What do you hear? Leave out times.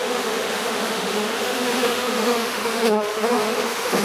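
A dense crowd of honeybees buzzing close to the microphone at a hive entrance: a steady, loud hum with a slightly wavering pitch.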